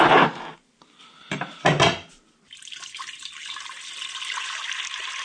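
Water poured from a glass measuring cup into a stainless steel stockpot: a steady, fairly quiet splashing pour that starts about two and a half seconds in. Before it come a few short, louder crunches and knocks, as a knife finishes cutting a rack of pork ribs on a plastic board.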